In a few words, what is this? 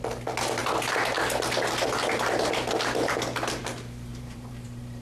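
applause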